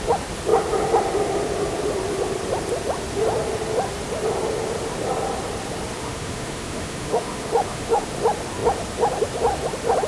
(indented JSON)
{
  "title": "Solec nad Wisłą, Polska - Early spring night on the small lake",
  "date": "2016-04-03 23:50:00",
  "description": "Raw sounds of nature.",
  "latitude": "51.07",
  "longitude": "21.76",
  "altitude": "129",
  "timezone": "Europe/Warsaw"
}